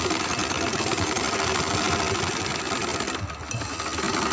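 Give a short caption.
Vintage Singer sewing machine, freshly cleaned and oiled and driven by an add-on electric belt motor, stitching fast with a steady rapid clatter.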